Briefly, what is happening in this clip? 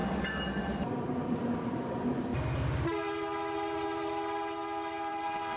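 Freight trains rumbling and clattering along the rails in short cut-together snatches.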